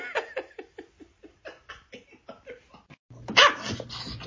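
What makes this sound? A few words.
dog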